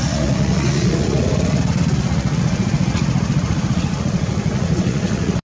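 A small engine running steadily, a low buzzy drone. The sound cuts out completely for a moment about five and a half seconds in.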